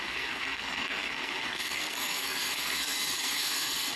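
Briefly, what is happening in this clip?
Road bicycle freehubs ticking rapidly as riders coast in a racing bunch, over wind and tyre noise on the microphone of a bike-mounted camera.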